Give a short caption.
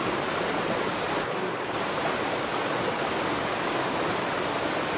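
Mountain stream rushing and splashing over boulders in small cascades, a steady wash of water noise.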